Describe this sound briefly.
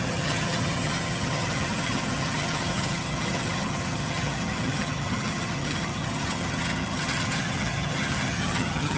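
Kubota DC-105X combine harvester running steadily while cutting rice: a constant diesel engine hum with a steady held tone above it.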